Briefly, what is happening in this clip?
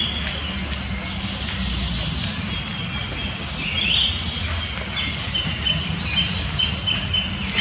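Common nightingales singing at night: a dense, unbroken run of varied phrases, whistles and quick repeated notes, over a steady low rumble.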